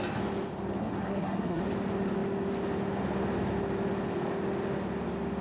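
Small fishing boat's engine and deck machinery running steadily, a constant droning hum.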